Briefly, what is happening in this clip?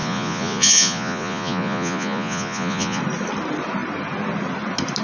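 Homemade plastic whisk mixer beating raw eggs in a china bowl.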